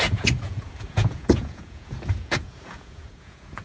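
Handling knocks and bumps as a redfish on a metal lip-grip is set down on a fiberglass boat gunwale: short, sharp knocks in three quick pairs about a second apart, over a low rumble.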